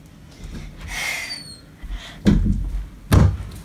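Household knocks and thuds, like a door or drawer being handled: a brief rustle about a second in, a duller thud, then one sharp, loud knock near the end.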